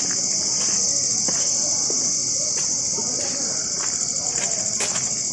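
Steady, high-pitched chorus of insects, typical of crickets, with a few soft clicks.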